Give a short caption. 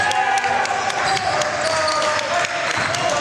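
A basketball being dribbled on a hardwood gym floor during live play, with players' voices and calls echoing around the large gym.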